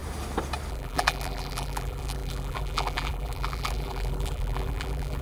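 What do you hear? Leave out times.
Light, scattered clicks and taps as a valve cover is worked down onto an LS3 V8's cylinder head, over a low steady hum. The cover is catching on the ignition coil packs and won't sit down into place.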